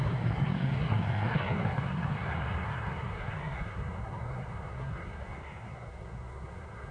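Embraer 175 jet's twin GE CF34-8E turbofans at takeoff power, fading steadily as the aircraft rolls away down the runway. The high-pitched part of the engine noise dies away first.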